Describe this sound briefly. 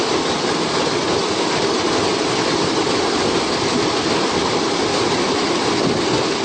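Paddy combine harvester running steadily, its engine and threshing machinery making a loud, even mechanical din.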